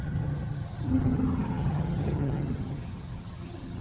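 Wind buffeting the microphone, a loud, uneven low rumble that eases about three seconds in. A drawn-out, falling call sounds faintly in the middle.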